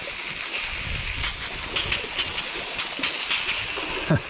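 A bone-in steak sizzling in a small cast iron pan over a wood fire: a steady hiss with frequent small crackles and pops of fat. Near the end come two short, loud sounds that slide downward in pitch.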